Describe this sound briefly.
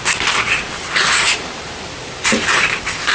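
Paper pages of a softcover artbook being turned one after another.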